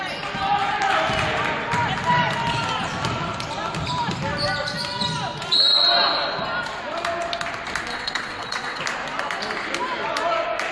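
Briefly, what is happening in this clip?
Basketball game sounds in a large gym: indistinct players' and spectators' voices.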